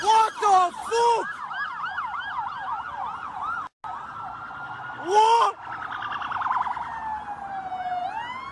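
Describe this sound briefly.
Garda police car sirens.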